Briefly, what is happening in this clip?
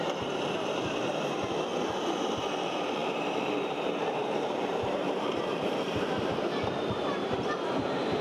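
Steady, loud din of a crowd of many voices echoing in a large exhibition hall.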